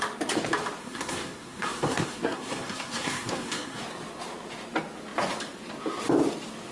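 Scattered light knocks, taps and clunks of hands handling and fastening a condensate pump in its mounting, with one louder knock about six seconds in.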